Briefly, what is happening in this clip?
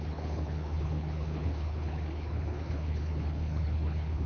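Motorboat engine running as a steady low drone, with a rush of water and wind.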